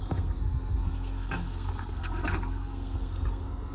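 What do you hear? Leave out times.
JCB 3DX backhoe loader's diesel engine running steadily under load while the backhoe arm drags piles of dry brush.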